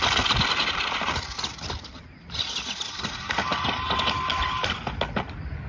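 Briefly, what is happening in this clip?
Spin Master All-Terrain Batmobile RC truck driving over gravel: a steady crunching hiss of tyres on stones with scattered clicks of gravel.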